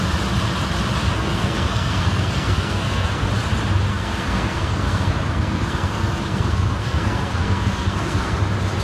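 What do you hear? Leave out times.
CSX freight train of tank cars rolling past at close range: a steady noise of steel wheels running on the rails.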